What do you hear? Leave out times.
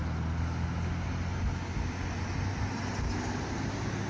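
Car engines idling with low steady hum, with road traffic driving past.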